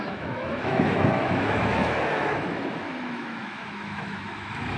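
Massey Ferguson tractor's diesel engine running as it pulls a heavily loaded trolley past close by. The engine is loudest about a second in, eases off, then rises again near the end.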